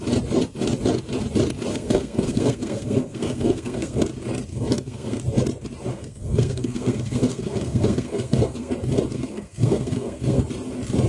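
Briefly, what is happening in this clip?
Plastic Spirograph gear wheel rolling around inside a toothed ring, its teeth clicking rapidly while a pen tip scratches on the paper.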